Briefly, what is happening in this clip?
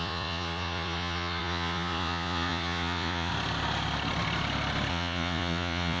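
Massey Ferguson 240 tractor's three-cylinder diesel engine running steadily under load as it drags a plank leveller and cultivator through a flooded rice paddy. Over it is a steady wash of churned water.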